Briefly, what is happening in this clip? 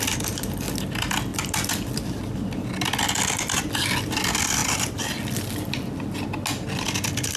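A knife blade shaving thin curls off a hard, dry bar of vintage soap, the flakes crackling and crunching as they break away.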